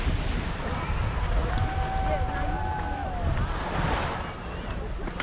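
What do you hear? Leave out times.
Wind on the microphone of a skier's camera and skis sliding over snow, with faint voices of other people on the slope.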